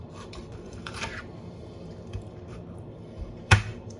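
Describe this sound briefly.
Scraping and rubbing handling noises with a few sharp knocks.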